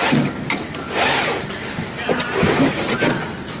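A western saddle being lifted down off its rack: scraping and rustling of leather, with a few short knocks of its hardware.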